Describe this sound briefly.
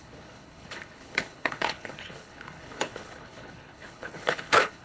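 A cardboard shipping box being opened by hand: scissors cutting packing tape, tape tearing away and paper crinkling, with scattered sharp knocks and taps from the scissors and cardboard flaps.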